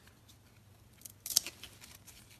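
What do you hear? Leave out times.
1993-94 Upper Deck basketball cards being flipped through by hand, stiff card stock sliding and snapping against card in faint, crisp flicks and swishes.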